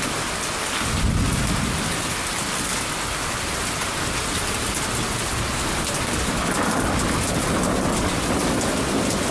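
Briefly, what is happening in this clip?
Steady rain with thunder.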